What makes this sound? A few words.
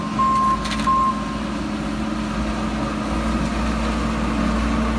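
skid steer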